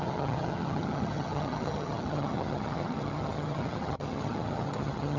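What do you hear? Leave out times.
Steady city traffic noise: vehicle engines running and tyres on a wet road.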